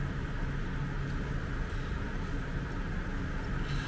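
Steady low background rumble with a faint hum, even throughout with no distinct clicks or knocks.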